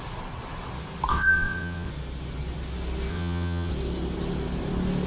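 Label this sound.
clink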